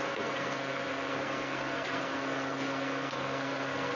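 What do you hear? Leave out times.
Motor-driven cam mechanism of an automaton puppet running, giving a steady low hum with a fixed drone.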